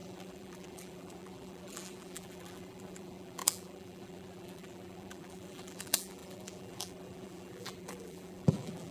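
A handful of sharp, isolated clicks and knocks, the loudest a thud about eight and a half seconds in, over a steady low hum.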